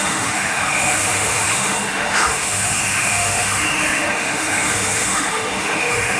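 Hitachi hydraulic excavator's diesel engine running with a steady low hum under a loud hiss from the engine and hydraulics, heard close up from the machine; a short sharp knock about two and a half seconds in.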